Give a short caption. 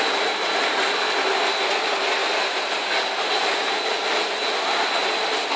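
Corn puff snack extrusion line machinery running steadily, with a thin high whine over a continuous mechanical hum.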